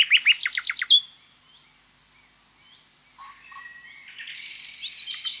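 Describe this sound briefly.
Assorted bird calls.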